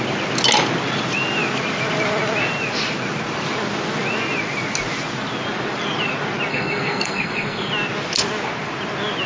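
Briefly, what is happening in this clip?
A housefly buzzing with a wavering pitch as it flies about, broken by about ten sharp, brief clicks of chopsticks snapping shut in tries to catch it.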